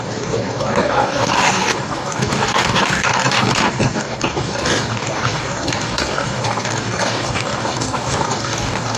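Thick chicken curry masala bubbling in an open pot on the stove, with many small pops and crackles and a slotted spoon scraping through it now and then. Its water has cooked off and the oil is separating out of the masala.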